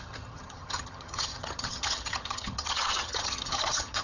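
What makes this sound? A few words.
card pack wrapper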